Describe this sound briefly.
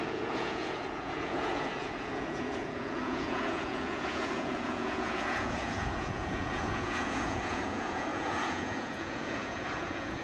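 Jet engines of landing aircraft.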